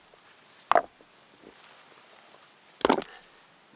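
Rocks knocking on rocks as stones are set down one by one onto a stacked-stone pile: three sharp clacks, the one about three seconds in the loudest and longest.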